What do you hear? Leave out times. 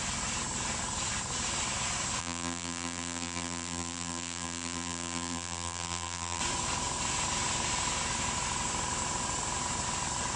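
Airbrush hissing steadily as it sprays primer at about 1.5 bar.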